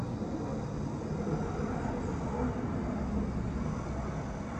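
Outdoor background noise: a steady low rumble of distant engine noise, like far-off traffic.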